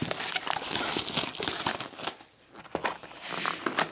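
Plastic wrapping on a sealed box of trading cards crinkling and tearing as hands open it, a dense run of irregular crackles with a short lull about halfway through.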